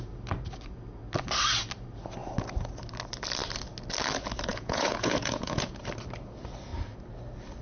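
A trading-card pack wrapper torn open by hand: a string of short rips and crinkles, loudest between about one and five and a half seconds in.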